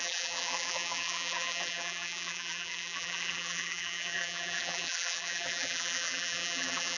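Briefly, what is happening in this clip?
Small DC gear motors in a Tamiya gearbox driving a little two-wheeled robot across a laminate floor: a steady whirring hiss that swells and dips slightly.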